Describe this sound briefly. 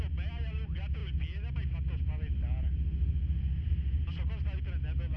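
Engine and propeller of an Alisport Yuma ultralight in flight, heard from inside the open-framed cockpit as a loud, steady drone with no change in pitch.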